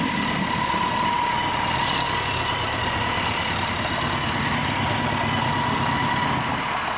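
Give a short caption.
Kawasaki Concours 14's 1,352 cc inline-four engine idling steadily.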